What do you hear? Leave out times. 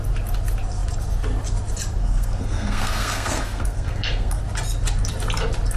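PTFE thread-seal tape being pulled off its reel and wound onto the threads of a radiator valve fitting: a run of small crackles and ticks.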